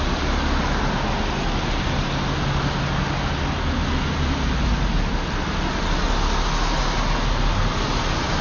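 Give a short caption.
Downtown street traffic: cars and other vehicles passing in a steady hiss over a low engine rumble.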